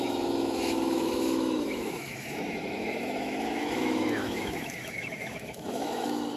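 Electric motor and gear whine of a Roc Hobby Willys jeep RC crawler, rising and falling in pitch several times as the throttle is worked.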